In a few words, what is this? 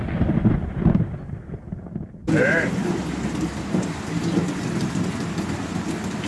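thunderstorm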